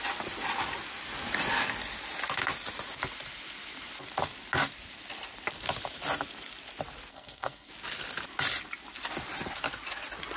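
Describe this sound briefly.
A spoon stirring food in a pan to coat it in thickened sugar syrup, with irregular clinks and scrapes against the pan.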